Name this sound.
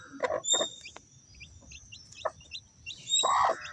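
chicks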